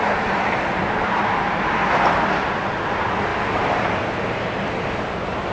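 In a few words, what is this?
traffic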